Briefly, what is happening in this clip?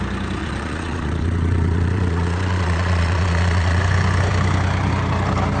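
Swaraj 963 FE tractor's 60 hp diesel engine running steadily under load while it drives a rotavator tilling the soil.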